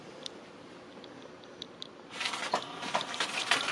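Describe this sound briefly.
Battery-powered electric cat-teaser toy (Catch Me If You Can 2).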